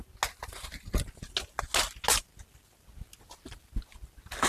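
Scattered light rustles and sharp clicks, about a dozen short irregular sounds, the two loudest close together about two seconds in.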